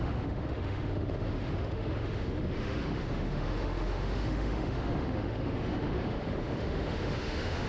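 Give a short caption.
Motorcycle riding along in slow traffic, its engine and road noise running steadily.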